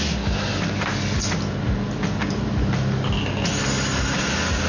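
Vaping on rebuildable dripping atomizers (RDAs): a soft hiss of air drawn through the atomizers and of vapor breathed out, with a few faint clicks.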